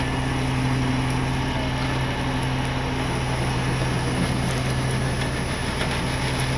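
Tow truck's engine idling steadily, a low even hum. A brief knock near the end.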